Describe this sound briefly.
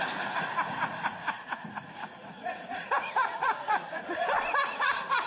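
A congregation laughing.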